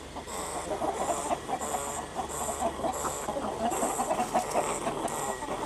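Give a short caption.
A flock of domestic chickens clucking continuously.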